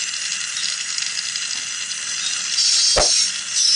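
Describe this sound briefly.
Small oxy-fuel brazing torch (micro autógena) hissing steadily as its flame heats a copper tube joint at a refrigerator compressor.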